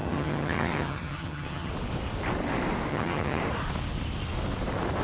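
Wind buffeting the microphone: a loud, steady rush of wind noise with heavy low rumble, as when moving at speed in the open air.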